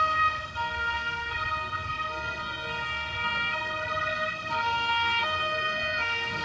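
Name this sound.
siren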